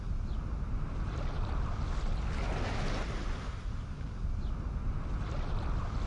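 Ocean waves: a steady wash of surf noise that swells and ebbs, cutting off suddenly near the end.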